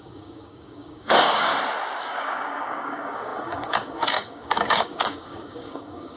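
A single shot from a Ruger Mini-14 Ranch Rifle in 5.56, firing a 68-grain Hornady .223 load, about a second in; the report rings away over about a second. A few seconds later comes a quick run of smaller sharp clicks and taps.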